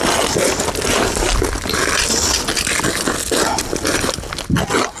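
Footsteps crunching on loose rocky scree while walking down a steep slope, in irregular steps, with small stones scraping and shifting underfoot.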